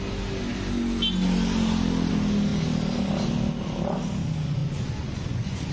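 A motor vehicle engine running nearby. Its pitch rises over the first couple of seconds and falls away about four seconds in, over a steady low rumble.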